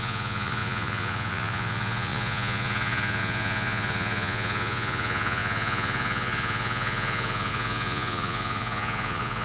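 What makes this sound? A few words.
tractor engine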